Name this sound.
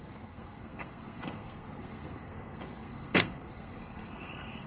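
axle actuator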